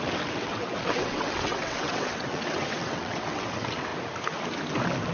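Steady rush of shallow river water running over rocks and around the legs of people wading as they push a wooden boat through a rapid.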